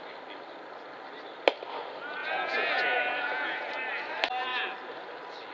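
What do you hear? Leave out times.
Voices calling out across a ballfield.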